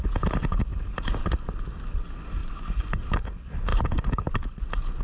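A loose GoPro mount rattling and knocking as a mountain bike rides down a rough dirt trail, with irregular sharp clacks several times a second over a steady low rumble of tyres and wind on the microphone.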